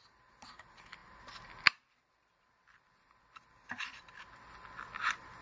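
Pull tab of a small aluminium drink can being worked and snapped open: one sharp click about one and a half seconds in, then, after a silent gap, lighter clicks and scraping of the tab against the lid.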